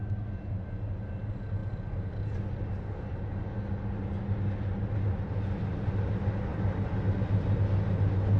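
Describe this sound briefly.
A Lima LS-750 diesel switcher locomotive passing.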